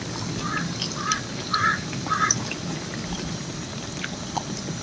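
Pakoras deep-frying in hot oil, a faint sizzle with small crackles. Over it a bird calls four times in quick succession, about twice a second, in the first half.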